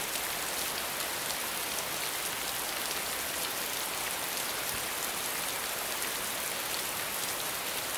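Steady rainfall: an even, dense hiss sprinkled with many fine drop ticks.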